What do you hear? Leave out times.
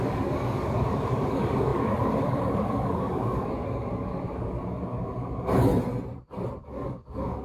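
Propane torch flame burning steadily as it chars wooden boards.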